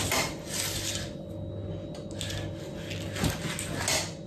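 Metal springform cake tin being unclipped and loosened: a few sharp metallic clicks and scraping clinks from the latch and the ring, the loudest just after four seconds.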